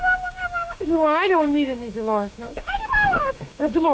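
A puppeteer's voice making wordless, whiny nonsense cries in place of speech, cat-like calls that glide up and down in pitch, the longest falling slowly about a second in.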